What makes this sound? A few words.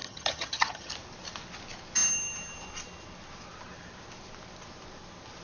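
bread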